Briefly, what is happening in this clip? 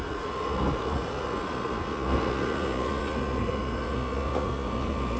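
1993 Rheem 1.5-ton air conditioner condensing unit running with a steady hum.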